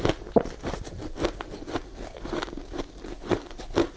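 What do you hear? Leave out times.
A big mouthful of crushed ice being chewed, with dense, irregular crunches that go on without a break.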